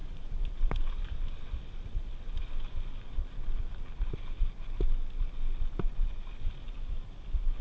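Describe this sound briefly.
Mountain bike riding over a dirt singletrack: a steady low rumble of the tyres on the ground and air buffeting, with scattered sharp clicks and knocks as the bike rattles over bumps.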